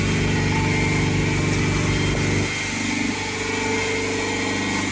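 An engine running steadily at idle, its level dropping a little about halfway through.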